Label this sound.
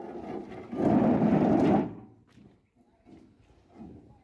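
stone scraping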